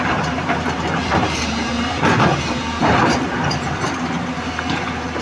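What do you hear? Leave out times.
JCB tracked hydraulic excavator's diesel engine running steadily while it works.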